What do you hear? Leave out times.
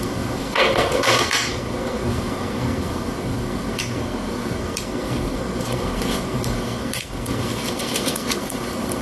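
Small sharp clicks and taps as a stainless steel watch and its presentation box are handled.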